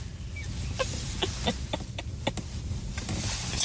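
A woman's stifled laughter behind her hand: a string of short clicking catches in the throat, then a loud breath out near the end, over a steady low rumble in the car's cabin.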